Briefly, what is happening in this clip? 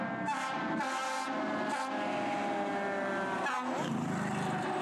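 Fire truck sirens. A wail rises and falls slowly.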